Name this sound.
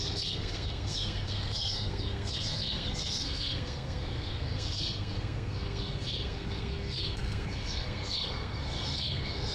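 bird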